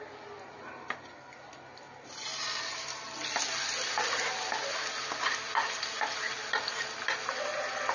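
Marinated chicken landing in hot oil in a frying pan and sizzling, the hiss starting about two seconds in. A wooden spatula knocks sharply against the bowl and pan a dozen or so times as the chicken is scraped in.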